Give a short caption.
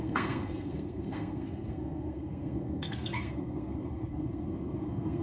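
Propane melting furnace burner running with a steady low rumble.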